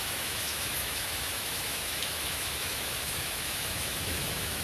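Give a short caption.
Heavy tropical rain falling steadily on the ground and roofs, a dense even hiss.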